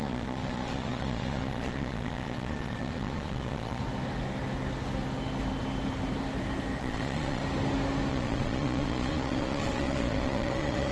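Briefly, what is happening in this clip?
Running sound inside a JR 701 series electric train car in motion: a steady rumble of the wheels on the rails.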